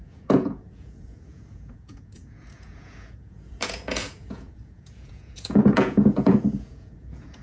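A set of steel Allen keys clinking and jangling as one is picked out of its holder: a few separate clicks, then a louder run of rattling clinks about five and a half seconds in.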